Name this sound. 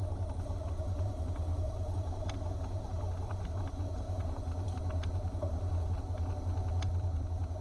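motorcycle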